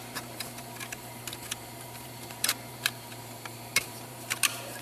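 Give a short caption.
Irregular sharp metal clicks and taps, about ten of them, from a center support snap ring being worked into its groove in a Ford 4R55E automatic transmission case. A steady low hum runs underneath.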